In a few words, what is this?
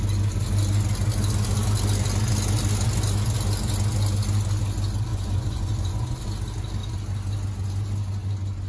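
truck engine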